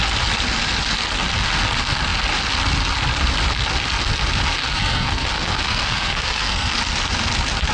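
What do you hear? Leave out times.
Bicycle tyres rolling over a gravel path, a steady crackling crunch, with wind rumbling on the action camera's microphone.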